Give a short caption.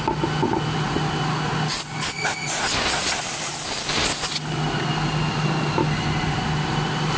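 1325 CNC router's spindle cutting lettering into a wood board: a steady hiss of cutting with a spindle whine.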